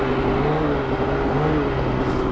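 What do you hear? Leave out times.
Polaris SKS 146 snowmobile engine running under way, its pitch wavering with the throttle.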